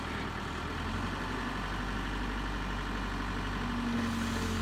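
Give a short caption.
Backhoe loader's diesel engine running as the machine drives and works.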